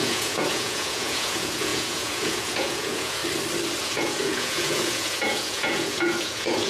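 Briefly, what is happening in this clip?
Oil sizzling in a metal kadai as onions and slit green chillies are fried, with a wooden spatula stirring and scraping the pan in frequent light clicks.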